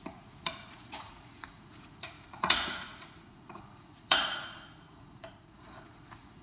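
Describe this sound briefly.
Steel clinking and clanking as a red-hot 3/8 inch mild steel rod and a steel bending bar knock against a steel bench vise and its pin during hand bending. A string of light clicks.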